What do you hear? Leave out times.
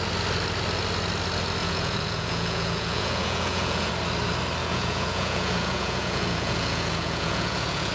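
A farm tractor's diesel engine running steadily at an even pitch, with no revving.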